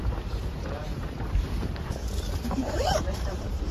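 Outdoor street ambience recorded while walking uphill: footsteps and clothing or handling rustle over a low rumble, with brief faint voices about three seconds in.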